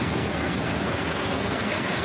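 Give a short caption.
Double-stack intermodal freight cars rolling past: steady noise of steel wheels running on the rails, without a break.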